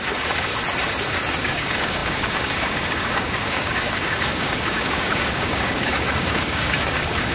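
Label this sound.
waterfall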